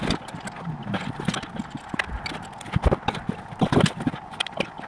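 Irregular metal clicks and knocks of an Allen key being fitted and worked on the engine block's coolant drain plug in a tight space, the loudest knock about three and a half seconds in.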